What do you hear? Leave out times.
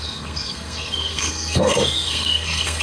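Small birds chirping repeatedly, with a few sharp wooden knocks and bumps as a large dry driftwood root is handled and steadied on a bathroom scale.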